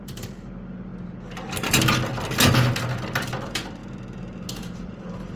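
Coin pusher arcade machine: 10-peso coins clinking and dropping in short clusters about one and a half, two and a half and four and a half seconds in, over a steady low hum.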